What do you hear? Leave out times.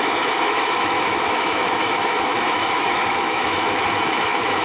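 A few small clicks and taps.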